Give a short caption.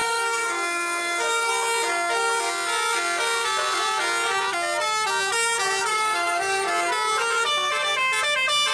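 Tour bus's multi-tone 'telolet' horn, its roof-mounted trumpets playing a quick tune of stepping notes without a break.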